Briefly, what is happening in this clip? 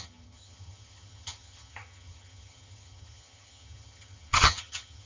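Mock gunfire: a few sharp cracks.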